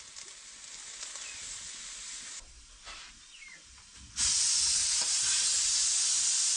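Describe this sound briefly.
Pressure cooker of rice venting steam.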